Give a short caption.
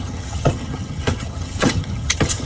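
Footsteps climbing stone stairs.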